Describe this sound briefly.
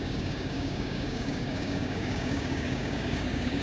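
Locomotive-hauled passenger train of RZ25T and RZ25Z coaches rolling slowly out of a station.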